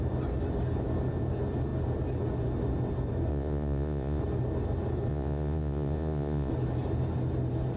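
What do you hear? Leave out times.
An ATR 72-600 turboprop's Pratt & Whitney PW127M engine and propeller heard from inside the cabin as the aircraft rolls on the ground.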